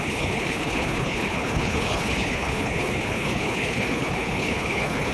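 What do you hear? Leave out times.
Fast, silty river flowing over a stony bed: a steady rush of water, with wind buffeting the microphone as a low, unsteady rumble.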